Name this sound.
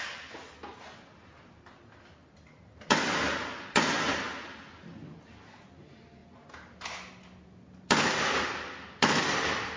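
airsoft rifle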